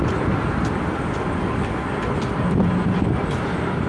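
Steady city street noise, a low traffic rumble, with two short low thumps about three seconds in.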